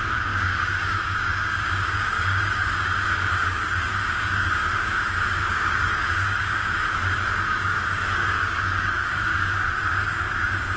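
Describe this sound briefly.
Motorcycle cruising at highway speed, heard from a bike-mounted GoPro: a steady rush of wind over the microphone with a low engine drone underneath, holding even throughout with only slight slow shifts in engine pitch.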